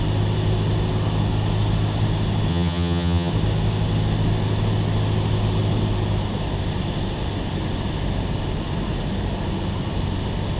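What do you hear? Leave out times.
Cessna 172SP's four-cylinder Lycoming engine and propeller running steadily, heard inside the cabin.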